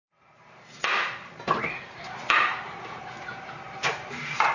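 Kitchen knife slicing a raw carrot on a bamboo cutting board: about five sharp knocks of the blade striking the board, unevenly spaced. The sound fades in after a short silence.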